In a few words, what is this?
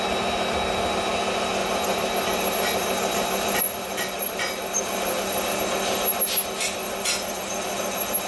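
lathe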